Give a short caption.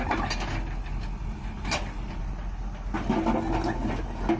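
Diesel engine of a Hyundai 140 crawler excavator running steadily while the machine works. Sharp clanks and knocks come a dozen or so times as the bucket handles broken concrete slabs.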